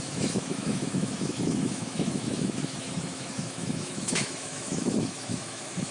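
Vertical engine head surface grinding machine running without a cut: a steady hiss with a low hum under it. Uneven rumble and sharp knocks, one near the start and a louder one about four seconds in, come from the camera being handled.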